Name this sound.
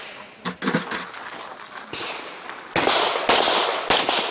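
gunshot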